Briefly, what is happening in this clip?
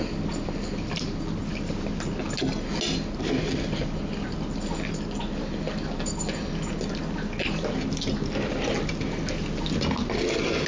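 Metal cutlery clinking and scraping on a plate and a bowl while people eat.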